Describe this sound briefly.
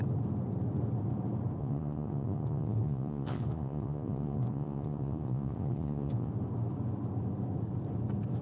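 Steady cabin noise of a car driving on an open road: engine and tyre rumble, constant and low.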